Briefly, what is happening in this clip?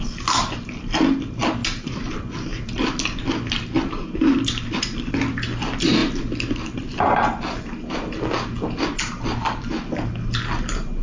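Two people eating rice and pork-leg dal with their hands off steel plates: wet chewing and lip smacking, with irregular small clicks and scrapes from fingers in the food.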